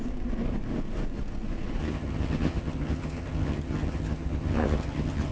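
Steady engine and road noise from inside a car driving along a wet, slushy street, with no pauses or sudden changes.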